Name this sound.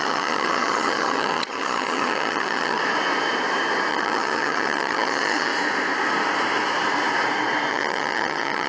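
jet engine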